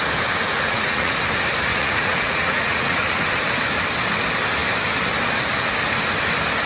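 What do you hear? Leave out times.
Waterfall pouring over rock into a plunge pool: a steady, unbroken rush of falling water.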